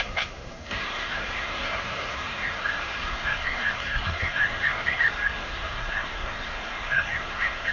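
The last few notes of a duck call being blown in short, sharp cutting notes stop about half a second in. After that comes steady open-marsh ambience: an even hiss with faint, short, high bird chirps scattered through it.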